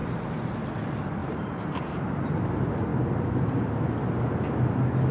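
Steady low rumble of urban background noise from traffic, growing slightly louder, with a few faint clicks about a second in.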